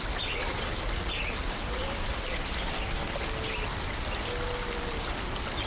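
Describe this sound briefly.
A small stream running steadily, with faint, scattered bird calls over it.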